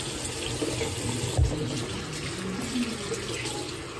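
Bathroom sink tap running steadily into the basin, with a single dull thump about one and a half seconds in.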